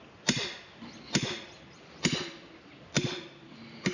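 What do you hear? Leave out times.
A dull thump.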